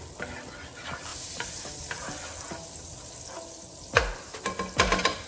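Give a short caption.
Butter, garlic and thyme sizzling in a nonstick frying pan as a wooden spatula stirs them around.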